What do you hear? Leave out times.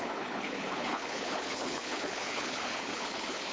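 Class 504 electric multiple unit passing close, its wheels clicking over the rail joints under a loud rushing noise.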